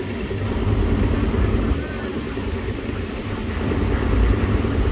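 Steady low rumble of heavy machinery. It swells louder about a second in and again near the end.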